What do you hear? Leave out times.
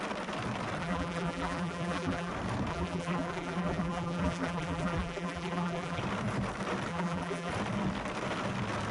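Heavy rain falling on a moving car's roof and windscreen, over the low hum of the car's engine and its tyres on the wet road.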